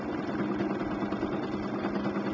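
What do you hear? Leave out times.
Bernina 1260 sewing machine running fast and steadily while free-motion quilting, the needle stitching rapidly.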